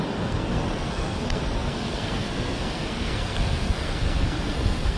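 Waterfall plunging into a rocky gorge: a steady rushing roar, with wind buffeting the microphone underneath.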